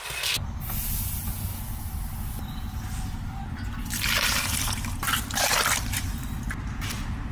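Cashew nuts slid off a steel plate rattle into a steel pot at the start. Hot water is then poured over the cashews and poppy seeds to soak them, with two louder splashing pours about four and five and a half seconds in.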